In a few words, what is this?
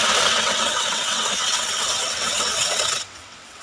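chainsaw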